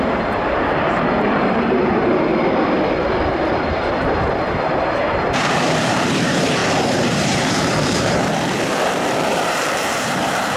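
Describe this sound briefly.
Military jet engines running with a loud, steady roar.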